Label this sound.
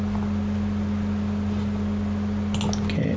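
computer mouse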